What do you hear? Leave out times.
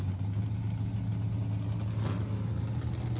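Drag-race car engines revving hard, the pitch climbing and falling.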